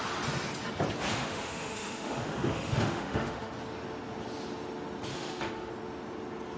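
Plastic egg-carton thermoforming machine running: a steady hum, a hiss of air near the start and again near the end, and a few knocks from its moving parts in the middle.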